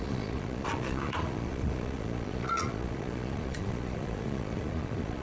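A handful of light, separate clicks and taps from small hand tools working on a circuit board, one with a brief metallic ring, over a faint steady low hum.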